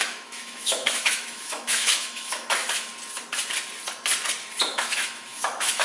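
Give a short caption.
Oracle cards being shuffled by hand.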